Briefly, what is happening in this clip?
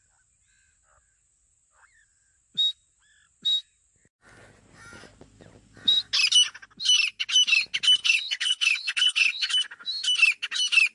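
Grey francolins (teetar) calling.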